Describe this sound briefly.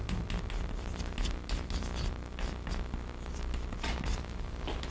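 Chalk writing on a chalkboard: faint, quick, irregular taps and short scrapes as characters are written stroke by stroke.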